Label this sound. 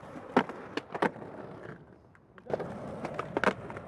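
skateboard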